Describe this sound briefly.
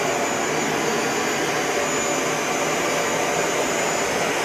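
Bissell ProHeat 2X Revolution Pet Pro upright carpet cleaner running steadily while cleaning carpet: an even suction-motor rush with a faint steady whine on top.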